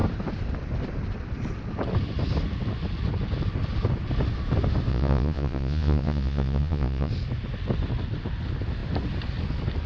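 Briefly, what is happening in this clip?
Airflow buffeting the microphone of a pole-mounted camera on a tandem paraglider in flight: a steady, loud, low rumble that rises and falls slightly throughout.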